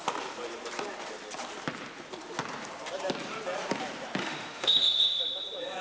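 Basketball bouncing on a gym floor with voices in the hall, then a referee's whistle blown in one steady blast about five seconds in, signalling a stop in play.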